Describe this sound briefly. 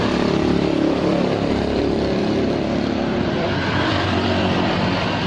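Road traffic: cars and motorcycles passing close by one after another, each engine swelling and fading as it goes past.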